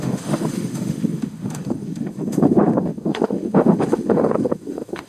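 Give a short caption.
A man wading chest-deep in river water beside a boat: water splashing and sloshing, mixed with wind rumbling on the microphone and muffled voices.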